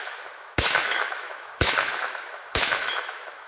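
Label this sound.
rifle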